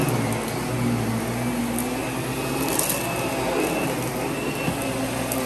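Miele vacuum cleaner running steadily, its motor note dipping and rising a few times.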